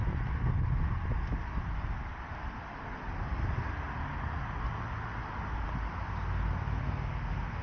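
Steady road traffic from a busy road, heard outdoors with a heavy low rumble under it.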